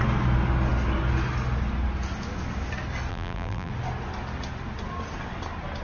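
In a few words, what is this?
vehicle engine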